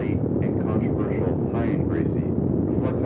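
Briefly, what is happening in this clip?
Steady low rumble with indistinct, overlapping voices.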